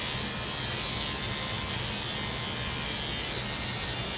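Electric hair clippers buzzing steadily as they trim short hair at the side of a man's head, above the ear.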